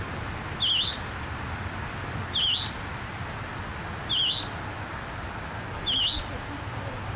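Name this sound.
scarlet tanager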